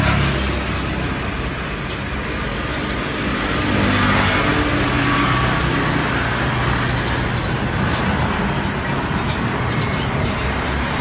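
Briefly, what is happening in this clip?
Steady low rumble of road traffic, motor vehicle engines running nearby.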